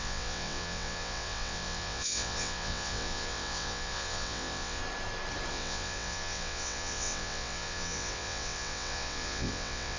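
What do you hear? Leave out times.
Fabric scissors snipping faintly through layers of fabric and mesh stabiliser while trimming a seam allowance, over a steady low hiss.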